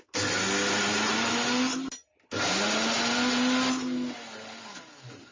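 Blue Leaf mixer grinder running in two short pulses, grinding soaked moong dal with green chillies and ginger in its steel jar with no water added. The motor speeds up at the start of each pulse, and after the second one, about four seconds in, it winds down and fades.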